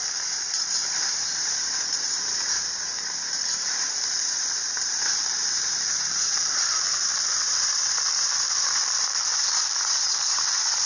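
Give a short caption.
Vegetable fried rice sizzling in a hot wok while a metal spatula stirs and turns it, with a few sharp clicks of the spatula against the wok.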